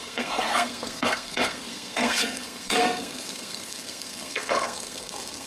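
Diced onion and bell pepper are scraped off a wooden cutting board with a knife into a cast-aluminium pot of hot melted butter. There are several knocks and taps over the first three seconds, a couple of them with a short metallic ring, over a steady sizzle of butter frying the vegetables.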